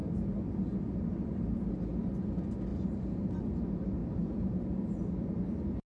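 Steady low rumble inside an Airbus A320 cabin on the ground: the jet engines idling and the cabin air running. The sound cuts off abruptly about six seconds in.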